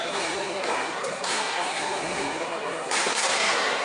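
Badminton rally in a sports hall: rackets striking the shuttlecock and thuds of players' footwork on the court, ringing in the hall, with a murmur of background chatter.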